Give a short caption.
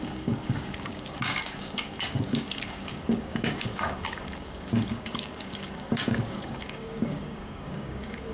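Bare hands squeezing and mixing chicken pieces in a thick yogurt-and-spice marinade in a steel pot.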